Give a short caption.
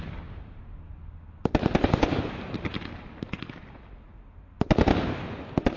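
Brothers Pyrotechnics 'The Judge' Cat 3 combination Roman candle firing.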